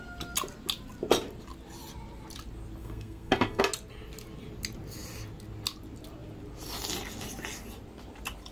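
Someone eating: utensils clinking and scraping against a bowl, with chewing, heard as scattered clicks and knocks. A louder cluster of clinks comes about three and a half seconds in.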